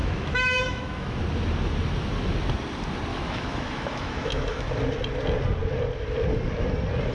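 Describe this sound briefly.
Traffic and road rumble heard from a moving bicycle.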